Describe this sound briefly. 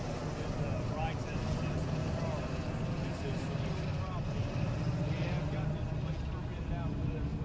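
A steady low engine drone, with indistinct voices talking faintly underneath it.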